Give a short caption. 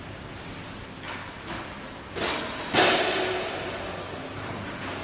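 Metal clanks as a car's wheels roll onto the steel ramps and deck plates of a Celette Rhone XL frame-straightening bench.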